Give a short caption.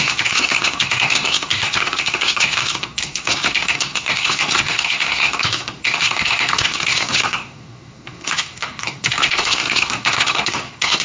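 Typing on a computer keyboard.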